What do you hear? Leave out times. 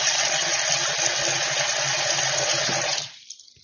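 Kitchen faucet running into a stainless steel sink basin with the drain plugged, filling it to test a resealed basket strainer for leaks.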